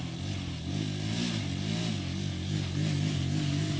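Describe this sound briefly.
Dirt bike engine running hard under load, its pitch wavering as the rider works the throttle to climb a steep, loose dirt slope. It gets steadily louder as the bike comes closer.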